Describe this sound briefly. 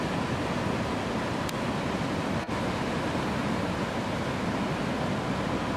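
Waterfall and whitewater rapids rushing steadily through a narrow rock gorge, an even, unbroken water noise. A faint steady tone sits underneath.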